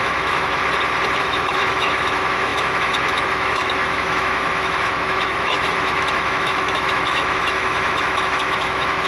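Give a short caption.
CAT 14G motor grader's diesel engine running steadily, heard from low beside the front tyre, with many irregular sharp cracks and pops as gravel and small lava rocks crunch under the big tyre rolling over loose material.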